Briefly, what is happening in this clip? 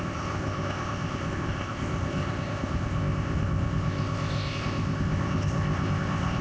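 Narrow-gauge diesel locomotive approaching, its engine drone growing steadily louder as it nears.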